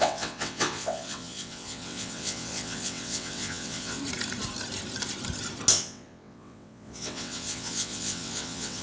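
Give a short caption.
Metal spoon beating eggs in a stainless steel bowl, a rapid run of clinks against the side of the bowl with a couple of short pauses.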